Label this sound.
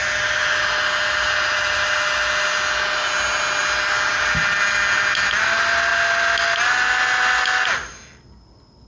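fan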